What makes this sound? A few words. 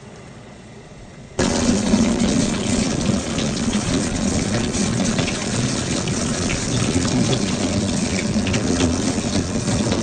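tap water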